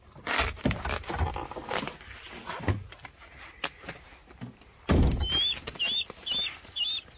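An SUV door opening with rustling and knocks as a person climbs out, then slamming shut with one heavy thunk about five seconds in. A bird then calls in a quick series of short hooked chirps, about two to three a second.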